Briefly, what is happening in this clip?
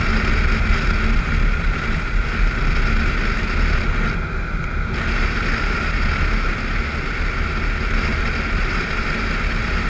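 BMW F650GS motorcycle running steadily at riding speed on a gravel road, with wind rushing over the microphone.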